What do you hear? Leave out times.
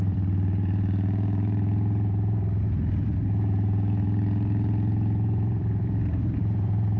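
Cruiser motorcycle's engine and exhaust running steadily while riding at town speed, heard close up from the rear of the bike; the engine note briefly shifts a few times.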